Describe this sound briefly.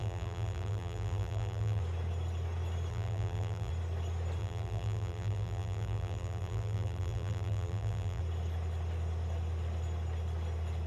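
Truck-mounted borewell drilling rig running while drilling: a loud, constant low drone with a steady rushing noise over it.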